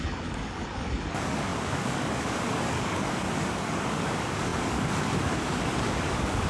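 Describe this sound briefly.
The Aragvi river rushing over shallow rapids: a steady rush of water.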